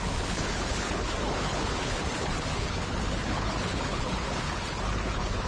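Pickup truck wading through a shallow river: water rushing and splashing against the front wheel and door in a steady loud wash over a low rumble. The sound drops out briefly near the end.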